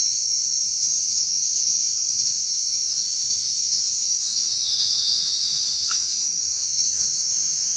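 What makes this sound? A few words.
insects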